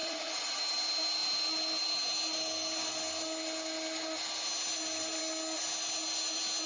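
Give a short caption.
CNC router spindle running with a steady high whine as its V-bit engraves a pattern into wood, with a hiss of cutting noise.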